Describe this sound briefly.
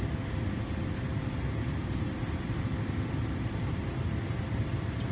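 Steady cabin noise of a Boeing 787 in its climb after takeoff: a low rumble of the jet engines and rushing air, with a faint steady hum over it.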